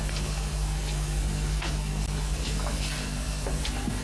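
Steady low electrical hum and hiss from an old television recording, with faint irregular clicks scattered through it.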